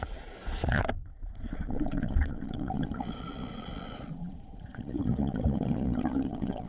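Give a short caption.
A scuba diver breathing through a regulator, heard underwater.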